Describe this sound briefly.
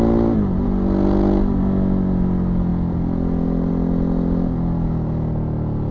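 Ducati Hypermotard 939's 937 cc L-twin engine under way, heard from on the bike: its pitch steps and slides with the throttle and several gear changes.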